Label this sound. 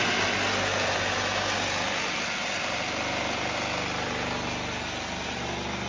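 motor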